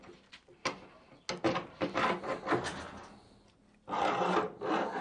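Wooden beech front-vise chop being pushed onto its guide rods into the workbench for a trial fit: a knock, a few clicks, then wood rubbing and scraping, with a longer sliding rub about four seconds in.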